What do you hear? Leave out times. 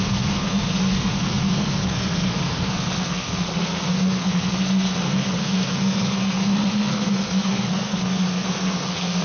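Steady rain falling, an even patter.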